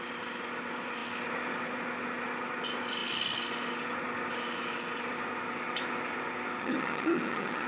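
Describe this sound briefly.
Belt-driven wood lathe running with a steady hum while a hand-held turning chisel scrapes and cuts the spinning wooden cot-leg blank, a continuous rasping of steel on wood.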